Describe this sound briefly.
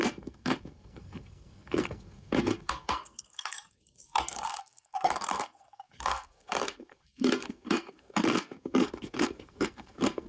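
Close-miked chewing of dry chalk.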